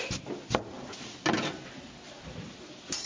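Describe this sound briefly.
Water running and splashing steadily, with a few heavy knocks.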